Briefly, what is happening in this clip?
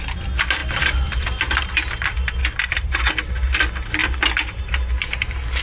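A printed circuit board being worked by hand onto a sheet-metal mounting rail.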